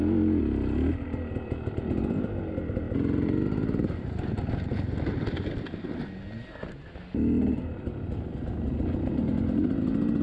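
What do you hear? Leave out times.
Sherco 250 SE Factory two-stroke dirt bike engine revving up and down hard under load on a climb, its pitch rising and falling with the throttle.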